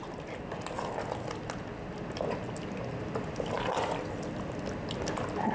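Thick tomato-and-cheese ravioli sauce with spinach in an Instant Pot's inner pot, on the sauté setting: scattered wet plops and squelches, a few louder ones around two and four seconds in.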